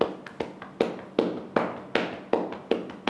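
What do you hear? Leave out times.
Rhythmic tapotement massage.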